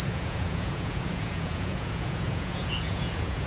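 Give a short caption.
Insects shrill steadily in a high drone.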